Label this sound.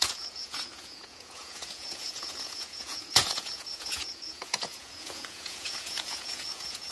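animal call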